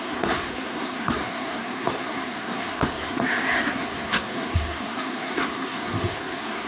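Apple Pencil tip tapping on an iPad screen fitted with a matte paper-like protector: scattered short, sharp taps about one every half second to second, with a brief scratchy stroke about three seconds in.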